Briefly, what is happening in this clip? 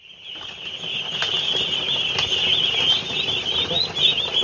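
A large flock of young ducks calling all together, a dense, continuous chorus of high peeps.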